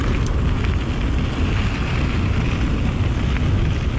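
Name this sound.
wind noise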